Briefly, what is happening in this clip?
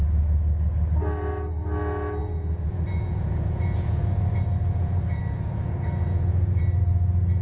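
Passenger trains moving through a station with a heavy, steady rumble.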